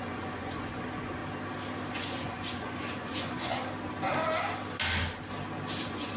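Steady hum of an induction cooktop heating a steel saucepan of water, with a single sharp knock about five seconds in.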